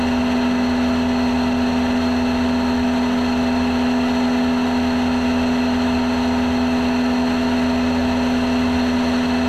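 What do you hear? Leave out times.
Light aircraft's engine and propeller running steadily in flight: a loud, even drone at constant pitch.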